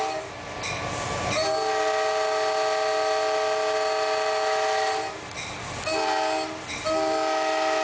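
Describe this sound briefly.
Nathan K5LA chime air horn on an EMD FL9 diesel locomotive sounding the grade-crossing signal: long, long, short, long, a chord of several notes.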